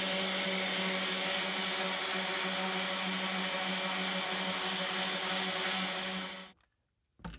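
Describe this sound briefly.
Unipro random orbital sander running steadily as it sands a block of wood and epoxy resin.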